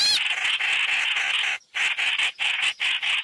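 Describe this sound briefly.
Red-whiskered bulbuls calling in a fight: a loud, dense, fast chatter of overlapping calls with wavering high notes, broken by frequent brief pauses.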